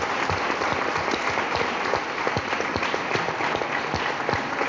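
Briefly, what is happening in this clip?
Audience applauding, many hands clapping at once in a dense, steady patter.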